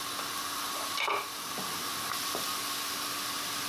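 Chopped onions frying in hot oil in a nonstick pan, a steady sizzle, with a sharp tap about a second in and two faint ticks later.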